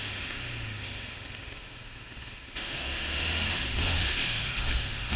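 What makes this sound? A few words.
ATV engine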